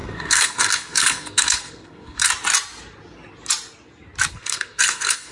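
Sharp metallic clicks and clacks from a Soviet AKM rifle's parts being worked by hand with the magazine out, about a dozen in irregular clusters of two or three.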